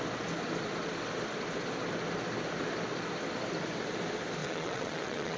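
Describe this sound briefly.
Steady rushing background noise with a faint low hum underneath, unchanging throughout.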